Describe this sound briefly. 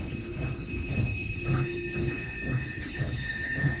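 Railroad cars rolling past with high-pitched wheel squeal, the steel wheel flanges grinding against the rail on a curve. Thin squealing tones shift in pitch now and then over a steady, rhythmic rumble of wheels on track.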